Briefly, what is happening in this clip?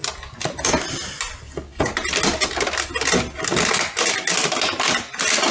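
Advent-calendar packaging being handled and opened by hand.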